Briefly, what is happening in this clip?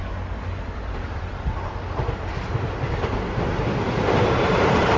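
Keihan 8000-series electric train running past at speed.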